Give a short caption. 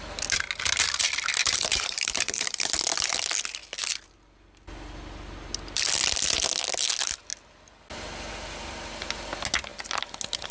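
A car tyre rolling slowly over and crushing piles of objects, heard in several short takes: water beads squishing and popping, plastic slime tubs crackling as they give way, and hard plastic toy pieces cracking and snapping.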